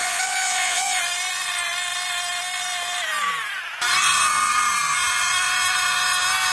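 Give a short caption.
Backpack brush cutter running at high speed while cutting grass: a steady, high engine whine that wavers slightly in pitch.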